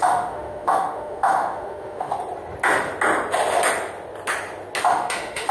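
Table tennis ball tapped on a table tennis racket, about a dozen short, sharp pocks at uneven intervals, some softer than others.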